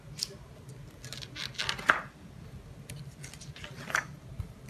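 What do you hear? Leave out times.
Pages of a large illustrated book being leafed through and handled: faint, irregular papery rustles and swishes with a few light clicks.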